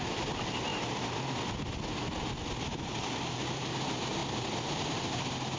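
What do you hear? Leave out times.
Steady wash of surf breaking on the beach, with a motorboat engine running underneath for much of the time, its pitch rising a little before it fades.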